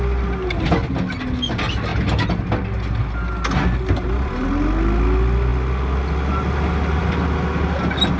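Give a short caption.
John Deere 310E backhoe's diesel engine running under working load.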